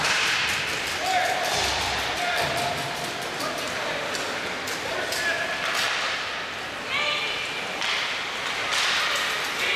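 Ice hockey play in an indoor arena: repeated sharp clacks and knocks of sticks and puck, with thuds against the boards, echoing in the hall. Spectators' voices run underneath, with a short shout about six and a half seconds in.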